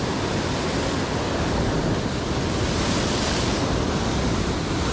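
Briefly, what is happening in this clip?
Ocean surf breaking and washing against sea rocks, a steady rushing noise with several louder hissing surges of spray.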